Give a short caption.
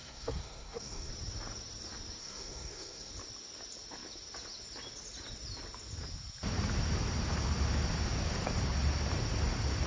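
Steady, shrill chorus of insects chirring.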